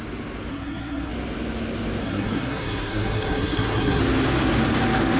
At the main through street in the morning time. The sound of a big tractor passing by.
Tandel, Veianerstrooss, Traktor
Auf der Hauptstraße am Morgen. Das Geräusch von einem großen Traktor, der vorbeifährt.
Tandel, Veianerstrooss, tracteur
Le matin, dans la grande rue traversante. Le bruit d’un gros tracteur qui passe.